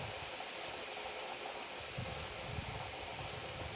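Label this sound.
insects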